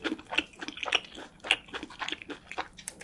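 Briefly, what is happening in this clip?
Close-miked bites and crunchy chewing of a Mom's Touch Real Beef Burger.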